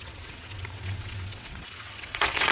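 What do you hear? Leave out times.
Crumbed prawns deep-frying in hot oil in a frying pan, with a steady sizzle of bubbling oil.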